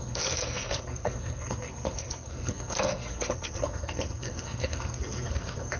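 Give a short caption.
Dog eating dry kibble from a stainless steel bowl: irregular crunching and small clinks of food against the metal.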